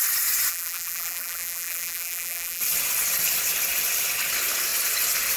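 Liquid oxygen boiling off in a glass beaker, a steady hiss with a gushing, watery sound.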